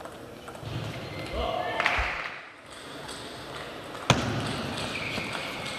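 Table tennis match sounds: around one and a half seconds in, short high squeaks like shoe soles on the court floor, with a couple of low thumps. About four seconds in comes one sharp click of the ball.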